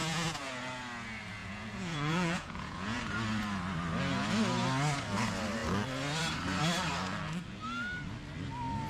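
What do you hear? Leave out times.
Youth dirt bike engines revving as riders come past one after another, the pitch climbing and dropping again and again with the throttle.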